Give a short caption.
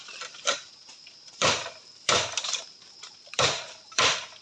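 Machete chopping into bamboo.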